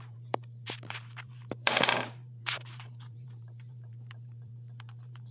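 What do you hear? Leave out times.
Scattered light clicks and taps of coins and small metal finds on a wooden tabletop.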